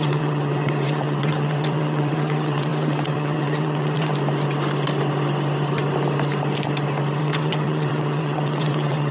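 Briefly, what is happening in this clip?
Plastic photocard sleeves, toploaders and binder pages crinkling and clicking as they are handled and sorted, with a few sharper clicks, over a steady low hum.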